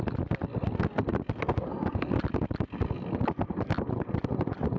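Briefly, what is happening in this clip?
Wind buffeting the microphone of a bicycle-carried action camera while riding a cyclocross course, under a constant rattle of sharp knocks and clicks from the bike on rough ground.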